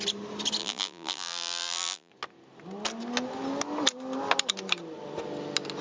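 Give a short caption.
Ridgid 18V cordless drill driving screws into a wooden 2x4 frame: several runs of motor whine that rises and falls in pitch as the trigger is squeezed and eased, with a few short harsher bursts along the way.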